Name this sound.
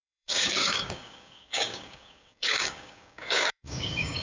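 footsteps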